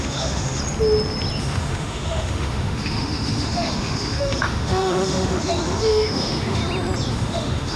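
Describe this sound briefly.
Swamp soundscape: many birds chirping and whistling in quick high series.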